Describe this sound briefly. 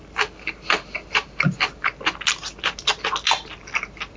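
Close-miked eating sounds: wet chewing of beef bulgogi with many small clicks, broken by a few louder bursts.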